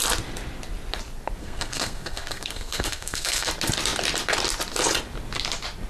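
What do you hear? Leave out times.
Plastic wrapper of a trading card booster pack being torn open and crinkled by hand, in faint irregular crackles with a few louder bursts.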